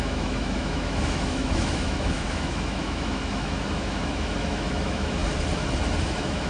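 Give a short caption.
City bus running at speed, heard from inside the passenger cabin: a heavy low rumble of engine and road, with a faint whine slowly rising in pitch as the bus gathers speed.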